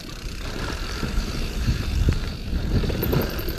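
Electric full-suspension mountain bike rolling down a dirt singletrack: a steady low rumble of tyres on dirt and leaves, with irregular small knocks and rattles from the bike over bumps.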